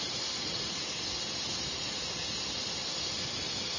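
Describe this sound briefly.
Helicopter's turbine engine running steadily: a constant rushing hiss with a thin high whine on top.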